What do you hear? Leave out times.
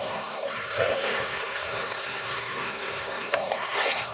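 Electric motors and gearboxes of a radio-controlled excavator whining as it swings and works its boom and bucket, the pitch shifting as the motors start and stop.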